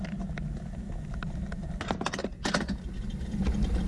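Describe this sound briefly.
Summer toboggan sled running down its stainless-steel trough track.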